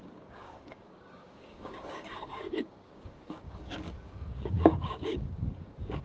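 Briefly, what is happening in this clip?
Large kitchen knife slicing raw beef on a wooden end-grain cutting board: irregular sawing strokes of the blade through the meat, scraping and tapping on the wood.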